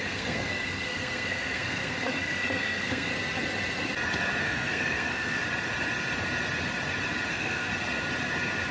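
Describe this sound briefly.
Large engine lathe turning a big steel shaft, the cutting tool giving a steady high-pitched ringing over the machine's running hum.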